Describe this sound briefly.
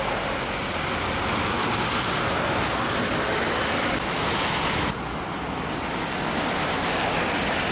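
Double-decker buses passing close by one after another in city traffic, engines running under steady road and traffic noise.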